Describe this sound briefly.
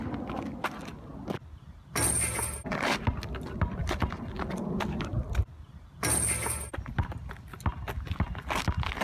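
A basketball bouncing on an asphalt court, giving sharp knocks at uneven intervals, with footsteps and some voices now and then.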